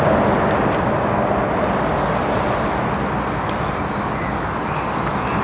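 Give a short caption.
A motor vehicle or machine engine running steadily with a low hum over a background hiss of outdoor traffic-like noise.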